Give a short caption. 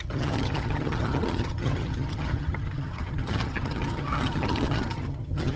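Wind buffeting the microphone of a helmet-mounted camera on a fast mountain-bike descent, a heavy low rumble, with the tyres crunching over loose gravel and the bike rattling in a run of quick clicks and knocks.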